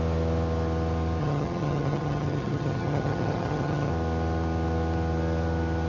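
Light aircraft's piston engine and propeller heard from inside the cockpit in level flight: a steady drone that holds one pitch throughout.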